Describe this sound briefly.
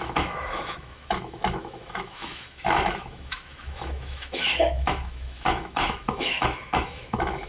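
Hand pressing and turning minced-meat patties in breadcrumbs on a disposable paper plate: irregular soft taps and crackles of fingers on the plate, with a dry rustle of crumbs between them.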